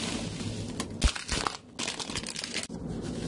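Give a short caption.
Cardboard box and plastic-wrapped ink eraser pen packets being handled and unpacked: irregular rustling and crinkling with sharp clicks and taps, broken by a few short quieter stretches.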